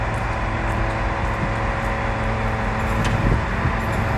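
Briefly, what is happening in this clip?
Aerial-platform fire truck's engine and hydraulic system running steadily while the boom moves the basket, a steady hum with several held tones that grows somewhat louder along the way.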